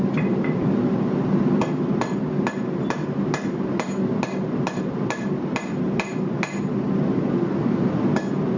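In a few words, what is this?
hammer on anvil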